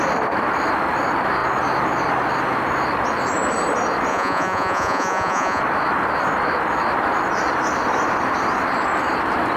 Variante à, Almada, Portugal - Garden ambience, Almada
Garden ambience @ Barreiro. Recorded with Zoom H6 XY stereo mic.